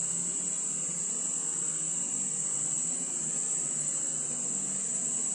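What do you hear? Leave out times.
Insect chorus: a steady, loud, high-pitched drone.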